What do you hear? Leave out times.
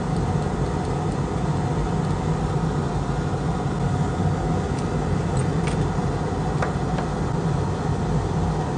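Steady low hum of a small motor running on the bench.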